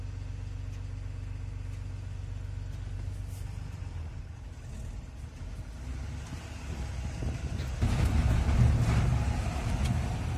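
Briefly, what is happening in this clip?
A truck engine heard from inside the cab while driving, a steady low drone.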